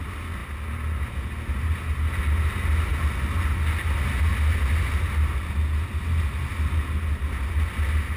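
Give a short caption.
Motorcycle riding on a gravel road: wind buffeting the camera's microphone over the engine and tyres.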